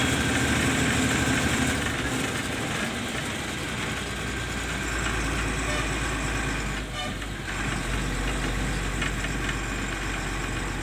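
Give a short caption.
MSRTC bus's diesel engine running while the bus drives, heard from inside the cabin, with road noise and rattles of the body.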